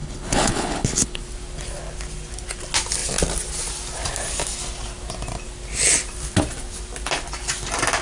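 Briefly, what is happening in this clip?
A picture book being handled and opened: paper and cover rustling as pages turn, with a few sharp knocks.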